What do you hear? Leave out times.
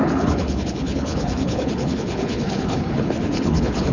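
Coloured pencil scratching and rubbing on paper during shading.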